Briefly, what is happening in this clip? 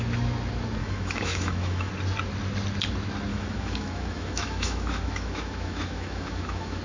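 A person chewing chicken yakitori, with scattered small clicks and taps.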